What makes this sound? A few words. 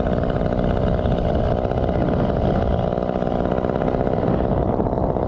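chainsaw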